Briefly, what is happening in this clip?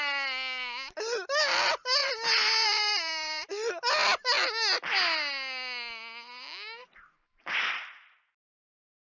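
A child's voice crying and wailing in long drawn-out sobs that waver in pitch, with a few sharp cracks of a belt whipping between them as he is spanked.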